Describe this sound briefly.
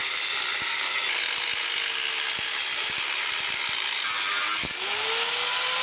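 Electric angle grinder with a thin cut-off disc cutting through thin sheet metal. The motor whine climbs as it spins up and sags while the disc bites into the plate.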